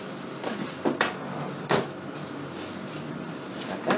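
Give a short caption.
Kitchenware being handled: a few scattered knocks and clinks over a steady background hum.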